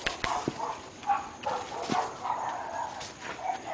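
Dogs barking repeatedly: short barks in a quick, irregular run.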